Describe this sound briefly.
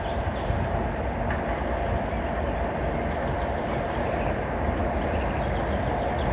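2M62U twin-section diesel locomotive approaching from far off, a steady drone growing slowly louder. Birds chirp now and then over it.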